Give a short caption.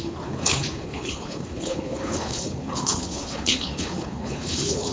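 Wet, close-up chewing and lip smacking of a mouthful of rice and fish eaten by hand, many short clicky smacks one after another over a steady low background noise.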